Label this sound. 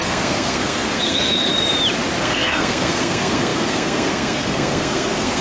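whistle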